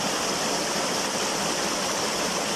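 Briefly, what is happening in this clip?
Small waterfall pouring over a rock ledge into a pool: a steady rush and splash of falling water.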